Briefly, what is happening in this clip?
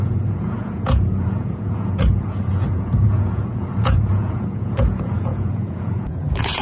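Fingers poking and squeezing strawberry slime: five sharp, separate pops as the slime is pressed and released.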